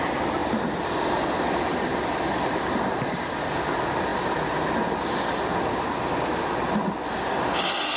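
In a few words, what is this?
steam whistle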